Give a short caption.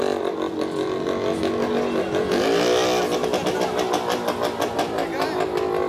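Several small motorcycle engines running and revving inside a wooden wall-of-death drum as the riders circle its floor. The pitch rises and falls with the revs.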